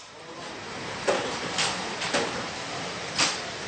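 Outdoor street noise with a vehicle engine running, broken by four short knocks or clatters about half a second to a second apart.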